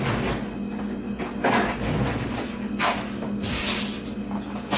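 Kitchen handling noises: several knocks and clunks, the loudest about one and a half seconds in, and a short scraping rustle past the middle, over a steady low hum.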